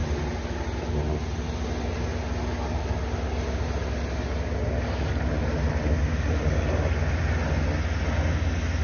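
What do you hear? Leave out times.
Western Star vacuum truck with a Weichai diesel, engine and vacuum system running steadily and loudly while excavating: a constant low drone under a broad rushing noise.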